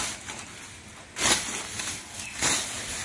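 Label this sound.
billhook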